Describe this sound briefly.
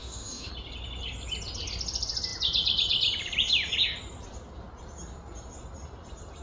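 Birds calling outdoors: scattered chirps and short falling notes.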